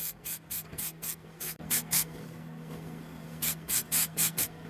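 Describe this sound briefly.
Hand file worked across a small metal scale part, in quick, regular strokes.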